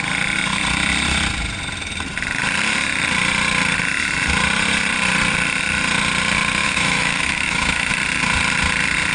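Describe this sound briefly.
Racing kart's small engine running hard, heard from a camera mounted on the kart.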